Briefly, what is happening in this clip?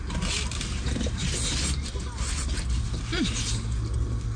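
A plastic fork scraping and rustling food in a takeout container, in soft scratchy bursts over a steady low hum inside a vehicle.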